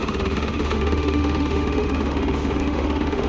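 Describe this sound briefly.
Belarus tractor's diesel engine running steadily, the note dipping and changing briefly a few times.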